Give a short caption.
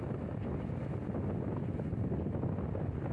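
Wind buffeting the microphone as a steady low rumble.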